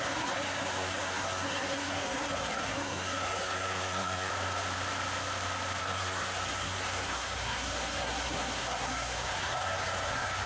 ambiente day rain loud vehicle
Rain ambience with a vehicle in background that is driving away
ambience, atmosphere, atmospheric, background-sound, day, far-away, field-recording, rain, soundscape, summer, summer-time